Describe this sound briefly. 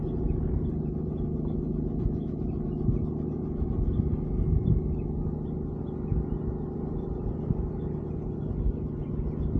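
Sightseeing helicopter running, a steady drone with several held tones over a low rumble.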